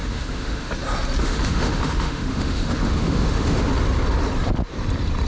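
Gusty wind buffeting the camera microphone over the rumble and rattle of a mountain bike rolling downhill on a dirt trail; the noise dips sharply for a moment about four and a half seconds in.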